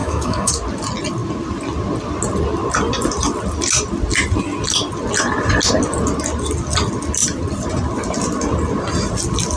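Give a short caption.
Close mouth sounds of a person chewing quail meat eaten by hand, with many scattered short clicks and smacks as the meat is chewed and pulled apart with the fingers.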